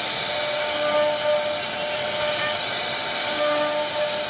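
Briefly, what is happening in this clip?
CNC router spindle running with its bit cutting into a wooden board: a steady hiss and whine.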